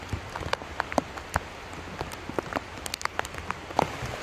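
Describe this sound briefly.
Heavy tropical rain falling, a dense patter of close raindrop hits over a steady rain hiss.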